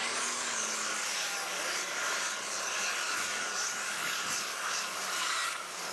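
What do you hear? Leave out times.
Light super stock pulling tractor's turbocharged diesel engine running at full throttle under load as it pulls a weight-transfer sled.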